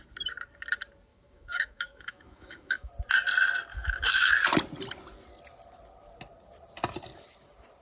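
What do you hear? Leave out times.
Small die-cast toy car handled with light clicks.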